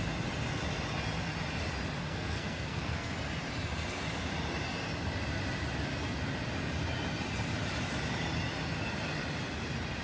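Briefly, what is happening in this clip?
CSX intermodal freight cars rolling past: a steady rumble of steel wheels on rail with the clickety-clack of wheels over rail joints and a faint high steady ringing.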